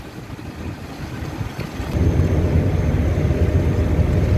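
Low, steady rumble of wind buffeting the microphone aboard a boat on the water. It gets much louder about one and a half seconds in.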